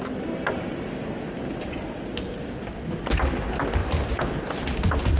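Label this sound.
table tennis ball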